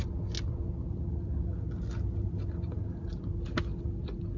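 A person chewing french fries with a few small clicks and mouth sounds, over a low steady hum.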